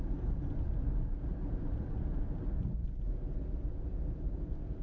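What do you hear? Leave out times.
Steady road and engine rumble of a moving car, heard inside the cabin.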